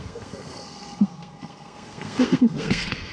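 Short bursts of laughter and voice sounds around two and a half seconds in, over a low steady hiss.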